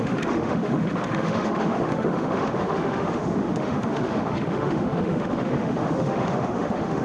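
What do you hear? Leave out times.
Loud, steady wind noise on a camera's built-in microphone with no foam windscreen, masking the other sounds.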